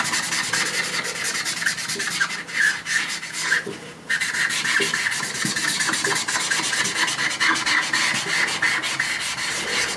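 Black marker pen scribbling rapidly back and forth on flip-chart paper to fill in a solid shape, a scratchy rubbing with a short pause about four seconds in.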